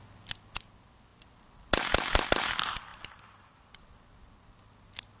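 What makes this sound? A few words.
pistol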